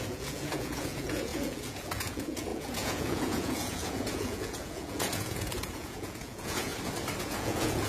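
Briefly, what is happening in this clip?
A flock of domestic pigeons in a loft cooing in a steady, overlapping chorus, with a few short sharp clicks now and then.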